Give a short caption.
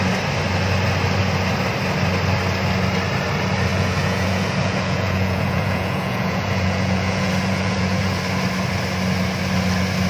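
Kubota DC-70 combine harvester running steadily as it cuts rice: a constant low engine hum with even mechanical noise above it.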